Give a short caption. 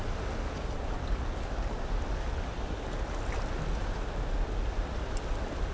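Steady rushing of flowing river water, with a few faint small clicks.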